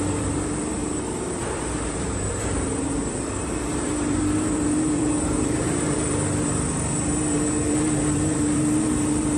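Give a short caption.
Electric gear-motor drives of a GM-3000 multi-unit cold-press screw oil press running, a steady mechanical hum at a fixed pitch with a faint high whine over it.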